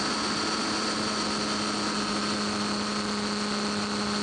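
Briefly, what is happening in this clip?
The electric motor and propeller of an FPV RC plane run at a steady high pitch.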